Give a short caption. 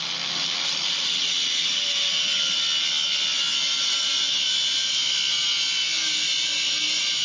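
A 4.5-inch angle grinder cutting through a metal V-band clamp held in a vise, the disc running against the metal in one long steady cut.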